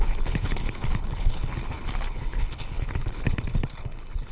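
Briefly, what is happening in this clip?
Giant Stance mountain bike ridden over a rough, rocky dirt trail: tyres crunching over stones and ruts, with a dense run of irregular knocks and rattles from the chain and frame at every bump, over a heavy low rumble of wind on the camera's microphone.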